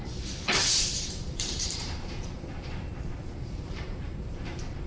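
Steel tape measure blade retracting into its case with a rattling whir about a second in, followed by a second, weaker rattle.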